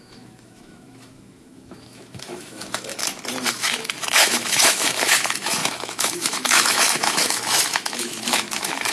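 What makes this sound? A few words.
plastic wrapper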